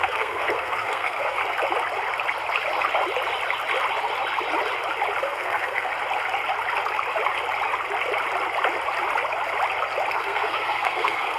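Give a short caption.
Steady running water, a continuous stream-like trickle and rush that holds even throughout without breaks.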